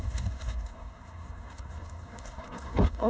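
Dogs playing with a rope toy on grass: low rumble of the phone being handled and faint rustles, then one sharp knock about two and a half seconds in, the loudest sound, like a bump against the phone.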